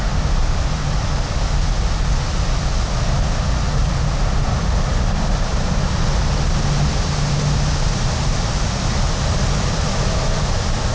13:48 Berlin, Buch, Moorlinse - pond, wetland ambience